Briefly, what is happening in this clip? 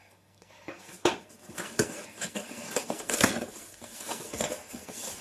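A sealed cardboard shipping box being worked open: irregular scraping, clicks and knocks as the tape is cut and the box handled.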